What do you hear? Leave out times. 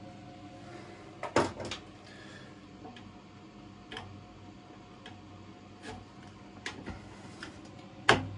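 Scattered sharp knocks and clicks of things being handled.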